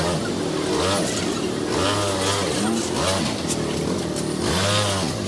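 Aprilia scooter's engine revving up and down several times in a row as the rider eases it along at low speed.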